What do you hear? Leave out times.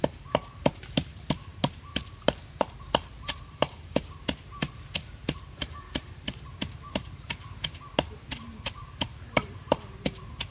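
Wooden pestle pounding chilies, garlic and herbs in a mortar.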